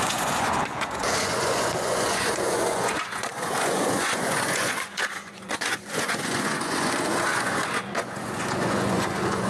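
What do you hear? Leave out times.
Skateboard wheels rolling over asphalt, with several sharp clacks of the board striking the ground.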